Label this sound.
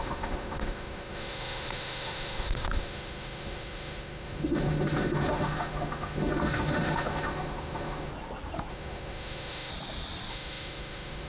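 scuba regulator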